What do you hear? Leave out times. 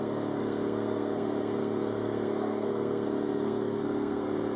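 Engine of a motorized outrigger boat running steadily under way, a constant even drone with no change in speed.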